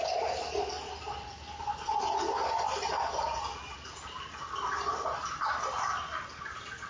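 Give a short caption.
Water poured from a measuring jug into a glass jar, splashing and trickling, its pitch rising slowly as the jar fills.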